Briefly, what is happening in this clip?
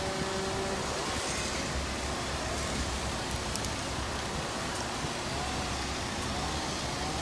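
Steady low rumble of a car driving, with faint voices underneath.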